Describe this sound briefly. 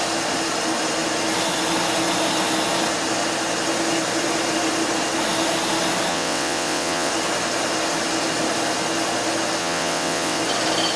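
Sakai ML-360 mini lathe switched on, its spindle motor starting suddenly and running steadily with a constant hum under a loud, even whir while the CNC-driven carriage feeds the tool through a cutting pass on aluminium tubing.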